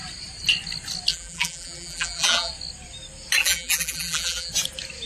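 A spoon tapping and scraping against a stainless-steel bowl of water as a spoonful of slaked lime is stirred in, then a hand swishing the water: scattered clicks and splashes, the loudest clink about two seconds in.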